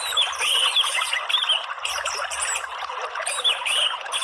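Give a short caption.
Steady running water, like a trickling stream, with an orange-headed thrush singing over it.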